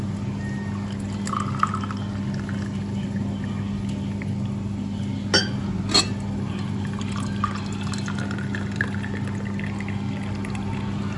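Brewed tea poured through a small mesh strainer into tulip-shaped Turkish tea glasses, a trickle of liquid filling the glass. Two sharp glass clinks come about halfway through, over a steady low hum.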